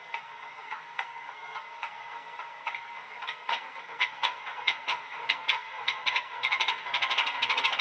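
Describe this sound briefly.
DCC sound decoder playing a recorded British Rail Class 25 diesel through two small EM1 speaker drivers inside an OO gauge model locomotive. A short ringing tone fades away.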